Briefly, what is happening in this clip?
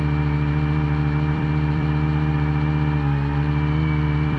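Multicopter drone's electric motors and propellers humming steadily while it hovers, heard from its onboard camera, with a few brief wavers in pitch.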